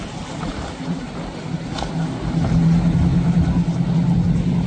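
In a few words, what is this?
outboard motor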